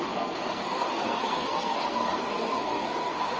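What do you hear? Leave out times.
Steady murmur of a huge crowd of pilgrims on the move.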